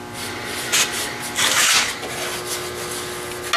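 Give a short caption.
Bristle brush working oil stain over mahogany.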